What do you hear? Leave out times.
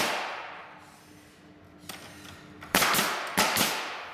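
Pneumatic coil nailer firing nails into wooden pallet boards and blocks: about eighteen sharp shots in quick runs.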